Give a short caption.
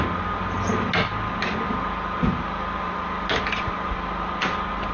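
Rubber squeegee being worked down wet window glass, with about six short sharp taps and knocks.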